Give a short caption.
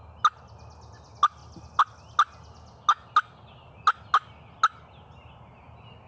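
Hen-turkey yelps worked on a hand-held turkey call, loud and close.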